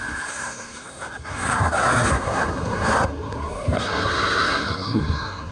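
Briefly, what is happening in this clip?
A child breathing heavily and wheezily.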